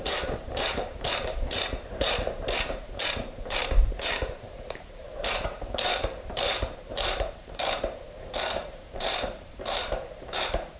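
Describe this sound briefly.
Hand ratchet clicking while it screws a motorcycle fork cap down into the fork tube against the new fork spring.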